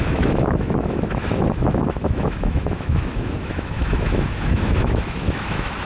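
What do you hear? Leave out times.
Wind buffeting the microphone of a camera carried down a ski slope at speed: a low, gusty rumble with irregular jolts, over the rushing scrape of sliding on groomed snow.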